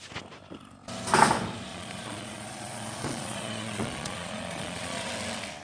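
An engine running steadily at one speed, with a brief louder rush about a second in.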